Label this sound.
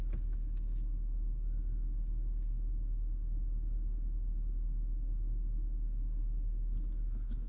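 car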